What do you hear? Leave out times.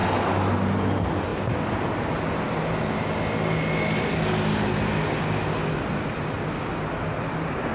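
City street traffic.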